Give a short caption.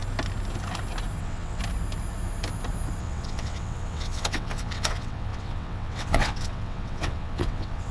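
A few sharp clicks and knocks over a steady low hum, with no engine cranking or running: a no-start, the starter not turning the engine over, which the tuner suspects is a dead starter.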